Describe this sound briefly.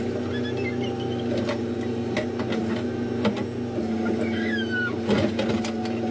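Backhoe loader's diesel engine running steadily, heard from inside the cab, with scattered knocks and rattles as the hydraulic boom and bucket work the trench.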